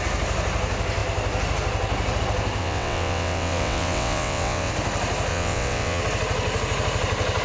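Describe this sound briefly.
Suzuki Burgman 400 scooter's single-cylinder four-stroke engine idling steadily.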